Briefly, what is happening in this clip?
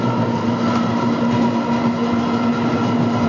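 A Vincent pulp fluidizer, driven by a 20-horsepower motor, running loud and steady with a rattling churn as it grinds fruit pulp.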